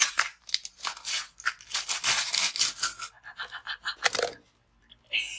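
A plastic bottle crinkling and crackling as it is squeezed and pulled off a column of frozen red slush, with rapid crackles and scraping that die away about four and a half seconds in.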